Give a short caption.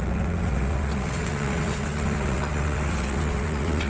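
Mitsubishi 120 hydraulic excavator's diesel engine running steadily under load while it clears a ditch. Its hydraulics whine and shift in pitch now and then, and a few sharp cracks and knocks come from the digging.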